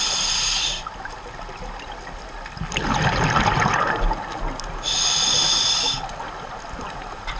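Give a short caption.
A scuba diver breathing through a regulator, heard underwater from the diver's own GoPro.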